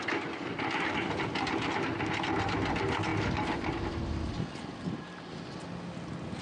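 Rapid crackling and rustling from handling a freshly caught fish and a woven plastic sack, as the fish is unhooked and dropped into the sack; it dies down about four and a half seconds in.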